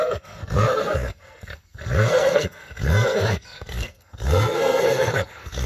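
Marwari stallion giving a run of short, deep rumbling calls one after another, each rising and falling in pitch.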